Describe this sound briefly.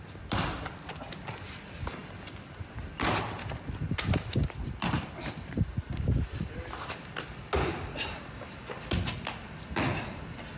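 Parkour landings and footsteps: sneakers landing and slapping on concrete and brick, with hands striking walls.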